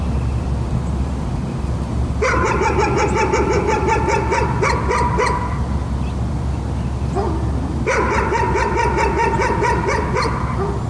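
A dog barking in two rapid bouts of about three seconds each, several short high barks a second, with a pause between them, over a steady low background rumble.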